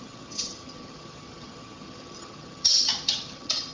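African grey parrot making sharp clicking sounds: one click about half a second in, then a quick run of about five louder clicks near the end.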